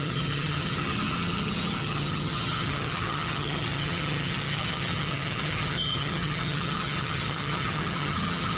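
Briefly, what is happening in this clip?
Steady road traffic noise from a moving vehicle, with engines rumbling and passing cars and motorcycles, heard continuously at a fairly even level.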